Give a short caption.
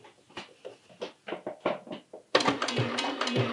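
A few clicks and taps as fabric is settled under the presser foot.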